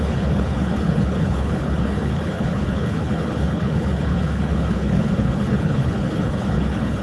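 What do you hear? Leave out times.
Steady road and engine noise inside a car's cabin as it drives on a snowy, slushy road. The noise gets gradually quieter as the car slows toward a stop.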